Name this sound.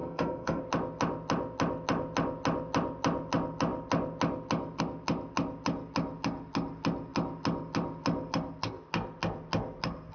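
hammer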